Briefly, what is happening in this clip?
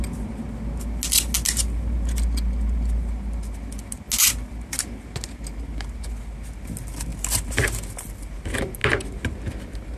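Soft crinkles and scattered sharp little ticks of a paper strip being handled and pressed flat with fingertips over a pinned insect wing.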